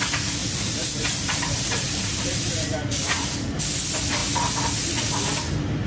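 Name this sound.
air blow gun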